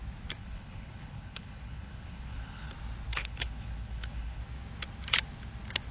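A scatter of short, sharp clicks from a Mossberg MVP LC bolt-action rifle being handled, the loudest about five seconds in, over a low steady rumble. No shot is fired.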